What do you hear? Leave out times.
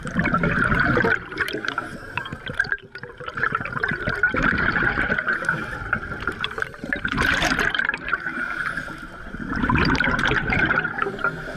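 Scuba diver breathing through a regulator, heard underwater.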